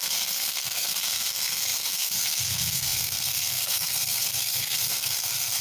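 Spice-coated fish steaks deep-frying in hot mustard oil in a metal wok: a steady, loud sizzle of bubbling oil. Light clicks come from a metal spatula turning the pieces.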